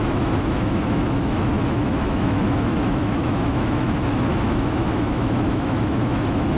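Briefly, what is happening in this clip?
Harley-Davidson Road King's V-twin engine running steadily at highway cruising speed, a low drone under constant wind rush, with no change in speed.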